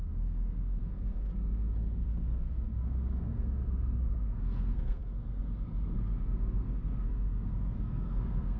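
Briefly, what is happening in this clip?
Car driving slowly along a street, with the steady low rumble of engine and road noise. A few brief clicks or knocks are heard now and then.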